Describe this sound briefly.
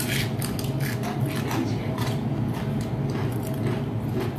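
Cooked lobster shells being cracked and picked apart by hand in a bowl.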